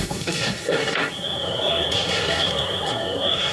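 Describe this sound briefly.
Night insects chirring in a steady, high, pulsing chorus over faint outdoor hum.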